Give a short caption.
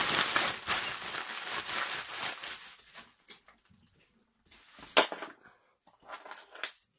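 Thin black plastic trash bag rustling and crinkling as a taped parcel is torn open and the bag pulled off its contents, in three long stretches with short pauses between them.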